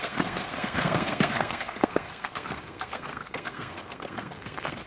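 A horse galloping through shallow river water, hooves splashing and striking in quick irregular knocks over a steady hiss, growing fainter in the second half as it gallops away.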